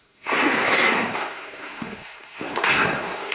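Soft rustling, breathy noise with a couple of light clicks about two and a half seconds in, after a brief moment of dead quiet at the start.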